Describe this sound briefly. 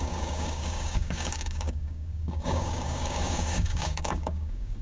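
Kinetic sand being cut and shaved with a knife and a vegetable peeler: a gritty, crumbly scraping. Late on it becomes a quick run of separate slicing strokes with short silent gaps between them.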